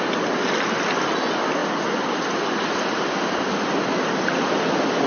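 Sea surf washing up a beach: a steady, unbroken rush of water noise.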